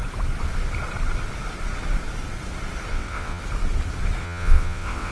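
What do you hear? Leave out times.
Wind rumbling on the microphone over open water, with a faint steady mid-pitched hum behind it and a few light ticks.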